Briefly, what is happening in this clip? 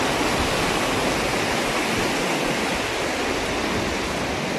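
Shallow stream rushing down a stone channel over small cascades.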